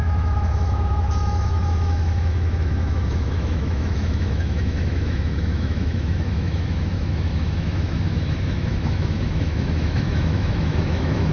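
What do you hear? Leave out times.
Freight train passing close by.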